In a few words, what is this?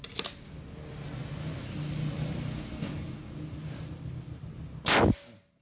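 air rifle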